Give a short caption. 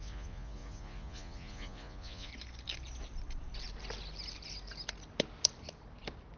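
Hands rolling a meat-wrapped egg in breadcrumbs in a glass bowl: soft gritty rustling and scraping with scattered light clicks and taps against the glass.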